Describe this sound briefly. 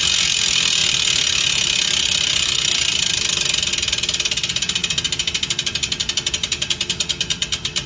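Industry Nine 101 rear hub freewheeling, its six-pawl, 90-engagement-point ratchet buzzing as the spun wheel coasts down. The buzz is high and dense and slowly fades.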